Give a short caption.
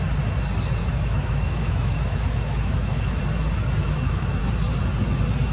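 Outdoor ambience.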